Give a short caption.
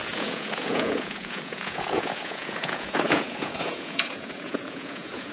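Rain pattering and wind rushing over the microphone, with scattered sharp clicks.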